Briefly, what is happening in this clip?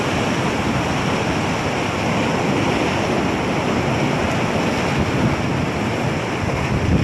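Sea surf washing and breaking against rocks along a rocky shoreline, a steady rushing sound, with wind buffeting the microphone.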